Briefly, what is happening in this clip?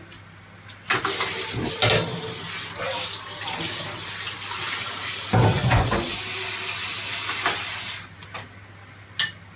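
A kitchen utensil tapping and scraping against a frying pan and a dish.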